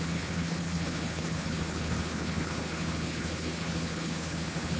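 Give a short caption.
Large band sawmill running steadily, its blade ripping lengthwise through a big dry tamarind log: a constant deep motor hum with a rushing cutting noise over it.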